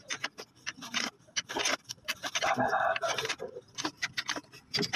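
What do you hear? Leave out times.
A spanner working the mounting bolts of a gearbox PTO, making irregular sharp metallic clicks and ticks, sometimes in quick clusters.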